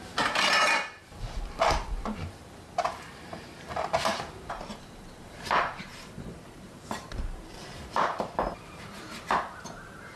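Kitchen knife cutting on a wooden chopping board: irregular sharp knocks, with a louder clatter just under a second in.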